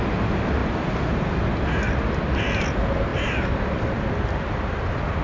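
Three short animal calls in quick succession, each falling in pitch, over a steady low background rumble.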